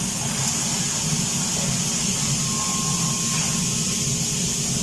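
Steady hiss and hum of a kitchen range hood fan running over the stove, with chicken sizzling in a pan beneath it.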